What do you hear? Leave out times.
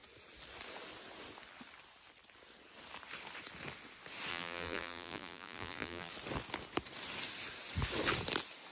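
Dry leaves, twigs and moss rustling and crackling as a gloved hand picks chanterelle mushrooms from the forest floor.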